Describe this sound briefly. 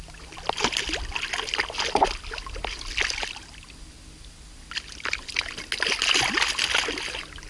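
A hooked rainbow trout thrashing and splashing in shallow water as it is landed, in several bursts of splashing.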